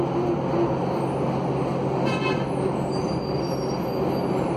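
Scania DC09 five-cylinder diesel of a city bus running steadily under way, heard from inside the passenger cabin with road noise. About halfway through there is a short horn-like toot.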